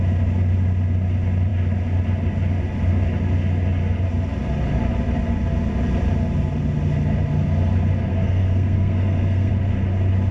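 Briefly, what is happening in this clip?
A vehicle engine running steadily with a low drone.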